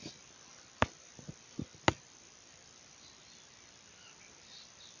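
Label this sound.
clicks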